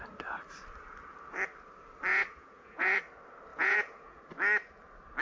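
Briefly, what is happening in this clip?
Ducks quacking on the marsh: soft calls and chatter throughout.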